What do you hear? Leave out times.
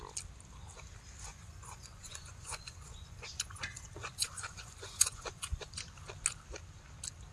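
Close-up chewing and mouth sounds of a person eating spicy papaya salad by hand: faint, scattered small clicks and crunches over a steady low rumble.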